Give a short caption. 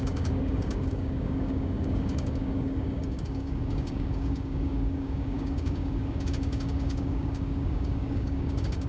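Road noise inside the cab of a moving Mercedes-based motorhome.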